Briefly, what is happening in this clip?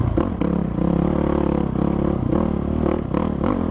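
Kawasaki KLX450R dirt bike's single-cylinder four-stroke engine being ridden, its pitch rising and falling again and again as the throttle opens and closes, with clattering over the bumps.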